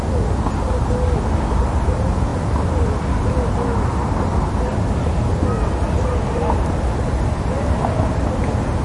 top of hill inside city, distant skyline sounds spring time
top of the archery hill in prague 4, recording the skyline of the city using the a-b stereo microphone technique
spring, hill, afternoon, skyline, city, outdoor, nature, town, prague, field-recording